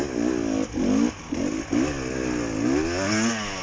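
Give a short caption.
GasGas hard enduro motorcycle engine revving hard and falling back again and again.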